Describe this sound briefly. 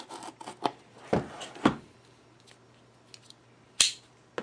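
A cardboard product box handled and opened with a folding utility knife: a few sharp clicks and knocks.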